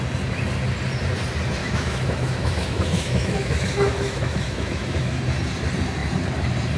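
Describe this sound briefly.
Loaded freight train of covered hopper cars rolling past at close range: a steady rumble of steel wheels on rail, with a few sharp clanks and clicks.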